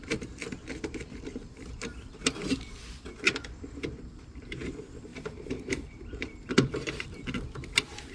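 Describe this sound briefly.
Scattered small clicks and taps of a screwdriver and wire connectors being worked inside a heat pump's electrical panel.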